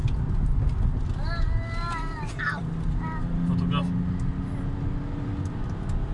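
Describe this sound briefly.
Car engine and road noise heard inside the cabin while driving at speed on a race circuit, the engine note shifting in pitch several times with throttle and gear changes.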